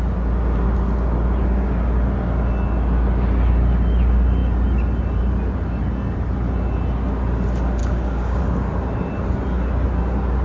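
Steady low engine rumble with a constant hum, like motors and traffic heard across open water, with a faint tick about eight seconds in.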